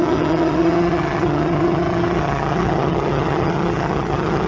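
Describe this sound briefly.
Suzuki sport bike engine at racing speed, recorded on board.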